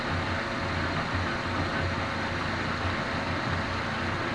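Victor metal lathe running steadily, a low hum over an even hiss, while a carbide tool takes a light five-thousandths undercut pass on a steel sander spindle to clean out the groove worn by the oil seal.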